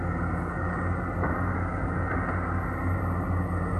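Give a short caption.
Diesel engines of several Komatsu hydraulic excavators running, a steady low hum.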